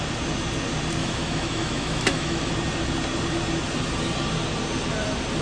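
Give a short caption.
Steady hum of commercial kitchen equipment and ventilation at a fast-food prep line.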